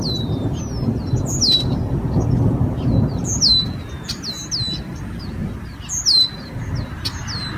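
Thunder rumbling low, swelling to its loudest about two to three seconds in and then fading. Over it, a bird repeats short chirps that slide down in pitch every second or two.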